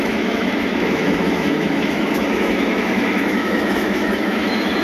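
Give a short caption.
Model trains running on the layout's track, a steady, continuous rolling noise of motors and wheels with no let-up.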